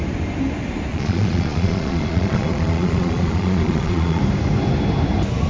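Steady low rumble and air rush of an airliner cabin's ventilation during boarding.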